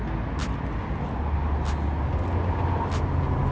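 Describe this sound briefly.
Wind rumbling on the microphone.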